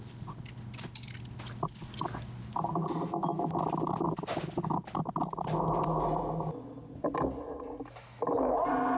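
Metal clinks and knocks as a workpiece is seated in a lathe chuck and the chuck is tightened. About eight seconds in, the lathe starts and its spinning chuck and spindle run with a steady hum.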